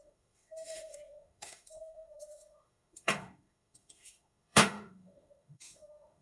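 Hand hoe chopping and scraping into dry garden soil, with two sharp strikes of the blade about halfway through, a second and a half apart.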